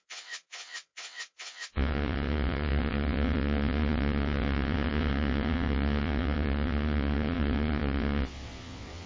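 A rapid series of about seven camera-shutter clicks, roughly three a second. Then a loud steady rumble with a constant hum, which drops suddenly to a softer steady hiss about eight and a half seconds in.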